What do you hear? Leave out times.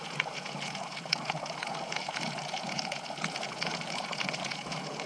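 Underwater ambience over a coral reef picked up by a submerged camera: a steady rush of moving water, peppered with many small crackling clicks.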